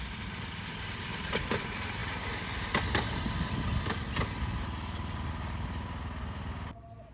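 Railway motor trolley's small engine running as it pulls in on the loop line, with a few sharp clicks. The sound cuts off suddenly about seven seconds in.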